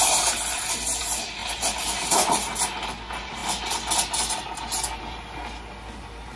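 La Marzocco Linea Mini steam wand opening with a sudden hiss, then steaming milk in a stainless pitcher. The hiss is loud and uneven for about five seconds, typical of milk being stretched, then settles to a quieter, steady hiss near the end.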